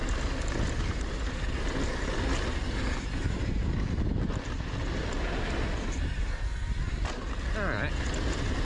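Mountain bike tyres rolling fast over a packed-dirt jump trail, mixed with wind buffeting the action camera's microphone: a steady, loud rushing noise with a heavy low rumble.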